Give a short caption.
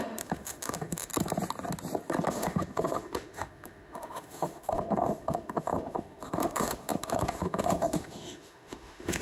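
Golden retriever puppy chewing an empty plastic drink bottle: irregular crackling and crunching of the thin plastic in uneven bouts with short pauses.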